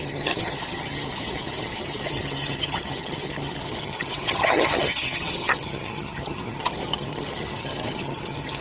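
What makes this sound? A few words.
fishing reel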